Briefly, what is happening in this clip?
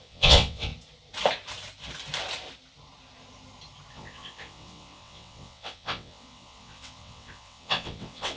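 Kitchen handling noises: scattered knocks and clicks as a large steel pot and lid are handled and set on a gas hob, with a few short bursts of voice.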